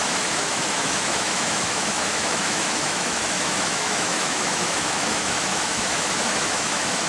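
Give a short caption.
Small artificial rock-garden waterfall, its water splashing steadily over the stones into a pool.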